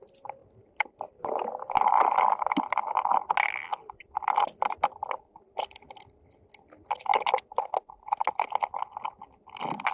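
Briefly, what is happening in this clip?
Plastic housing parts, circuit boards and a small screwdriver being handled while a 3Dconnexion SpaceMouse Pro is put back together: an irregular run of short clicks, taps and crackles.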